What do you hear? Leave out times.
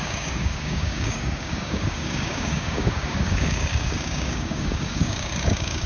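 Ambulance siren over the steady rumble of idling city traffic: a high warbling tone.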